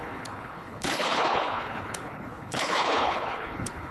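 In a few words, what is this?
revolver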